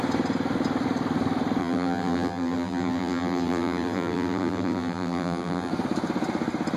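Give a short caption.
ATV engines running steadily while riding.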